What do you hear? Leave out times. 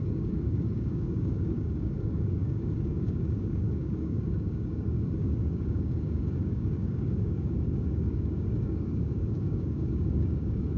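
Cabin noise of a Boeing 737-800 in its initial climb after takeoff: the CFM56-7B24 turbofan engines at climb thrust, heard from inside the cabin as a loud, steady rumble with faint steady tones above it.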